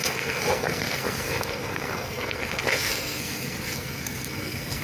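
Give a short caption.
Eel and banana-flower soup boiling hard in a steel wok over a wood fire, a steady bubbling hiss with scattered sharp clicks.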